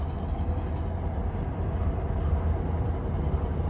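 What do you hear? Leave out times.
Union Pacific diesel locomotive running with a steady low engine rumble that grows slowly louder.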